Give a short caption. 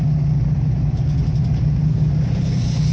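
Fishing boat's engine running with a steady low drone, mixed with wind and sea noise that swells and fades.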